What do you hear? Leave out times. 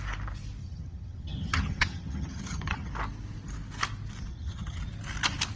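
Scissors cutting through a folded sheet of paper: a series of short, sharp snips at irregular intervals, over a steady low hum.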